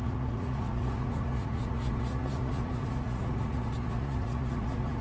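Pencil scratching on sketchbook paper in faint, quick strokes, sketching feather lines, over a steady low electrical hum.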